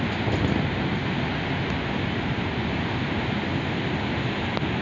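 Tropical-storm wind buffeting the microphone over the heavy surf, one even rush of noise with a fluttering low rumble. A faint click near the end.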